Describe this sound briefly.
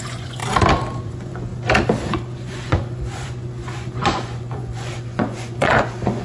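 Water splashing and running in a stainless steel sink around a bowl of cut cabbage and broccoli, in two spells, with scattered knocks and clatter against the sink and bowl. A steady low hum runs underneath.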